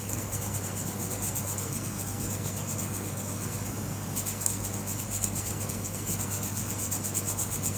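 A black coloured pencil scratching on paper in rapid back-and-forth shading strokes, with a single sharp tick a little past halfway.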